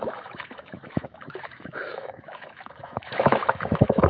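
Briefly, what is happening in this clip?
Lake water splashing and sloshing close to the microphone as a swimmer moves about and climbs back onto an eFoil board.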